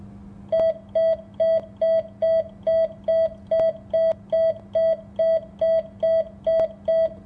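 Morse code (CW) sidetone sending the letter T, a single dah, sixteen times in a row at about two a second. Each dah is a short steady mid-pitched beep, and the gaps between them are even, which is the equal spacing between characters being demonstrated. A faint steady hum sits underneath.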